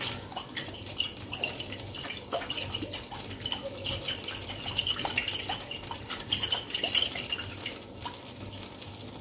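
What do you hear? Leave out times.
Creamy chicken sauce simmering in a frying pan, with faint scattered pops and drip-like ticks as it bubbles.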